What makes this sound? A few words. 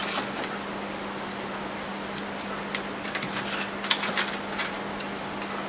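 hand tools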